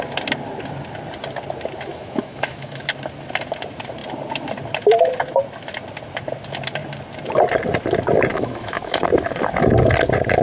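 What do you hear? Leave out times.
Underwater ambience picked up through an action camera's waterproof housing on the sea floor.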